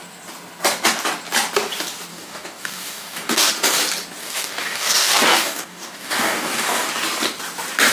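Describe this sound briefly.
Foil insulation liner and cardboard packaging crinkling and rustling as a delivery box is unpacked by hand, in repeated bursts with short pauses.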